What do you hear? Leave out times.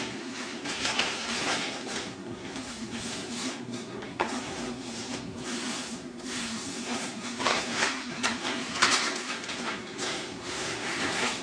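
Peel-and-stick wallpaper being rubbed down flat against a wooden shelf by hand: a run of irregular rubbing and scraping strokes, with a steady low hum underneath.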